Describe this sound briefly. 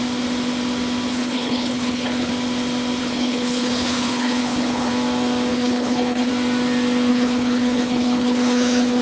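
Spindle moulder with power feeder running at a steady hum-like pitch while cutting the tongue on tongue-and-groove floorboards.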